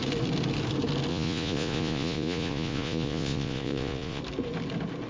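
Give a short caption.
Heavy rain pattering on a moving car's roof and windshield in a dense stream of small drop hits, over the hiss of tyres on a wet road.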